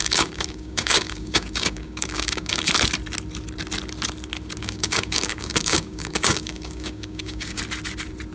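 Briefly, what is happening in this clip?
Fluffy pink slime stretched, squeezed and pulled apart by hand: irregular sticky crackling, rubbing and sharp tearing snaps.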